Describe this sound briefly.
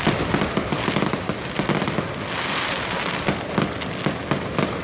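Aerial fireworks display: a dense, unbroken barrage of shell bursts, sharp bangs coming in quick clusters over a constant noisy bed of smaller pops.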